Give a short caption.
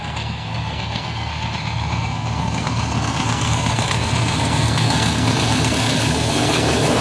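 A diesel regional railcar approaches, passes close by and moves away.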